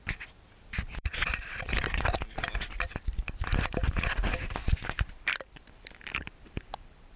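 Handling noise on an action camera in its waterproof housing: a dense run of scrapes, knocks and clicks as it is gripped and moved, loudest in the middle, then scattered quieter knocks near the end as it goes under water.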